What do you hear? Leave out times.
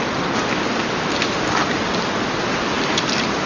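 Steady rustling hiss of wind through dry autumn leaves, with a few faint ticks.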